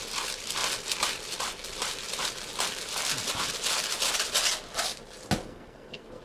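Rustling and crinkling handling noise: a fast, uneven run of scratchy strokes, ending in one sharp click about five and a half seconds in.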